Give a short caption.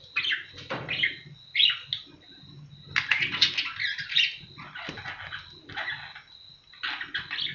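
Budgerigars chattering in long runs of quick, busy chirps with short pauses.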